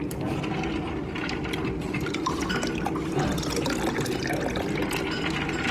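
Restaurant background noise: a steady hum under a rush of running water, with scattered light clinks of tableware and one sharper clink about two seconds in.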